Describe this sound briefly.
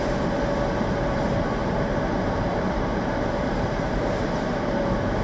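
Steady machine drone with a constant hum, heard from inside a car's cabin.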